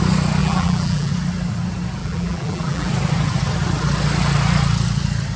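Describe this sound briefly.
A steady low motor hum, with a rushing noise that swells and fades a few times.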